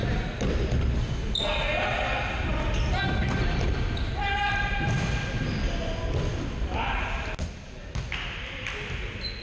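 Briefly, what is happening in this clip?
Indoor futsal play on a wooden sports-hall floor: the ball thudding off feet and floor.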